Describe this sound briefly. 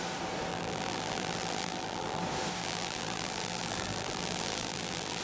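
Machinery of an aluminium cookware production line running: a steady mechanical din with a constant low hum and a steady higher whine.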